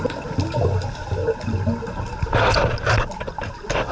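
Scuba divers' exhaled bubbles gurgling underwater in several short bursts, the loudest a little past halfway, over a low steady rumble of the sea.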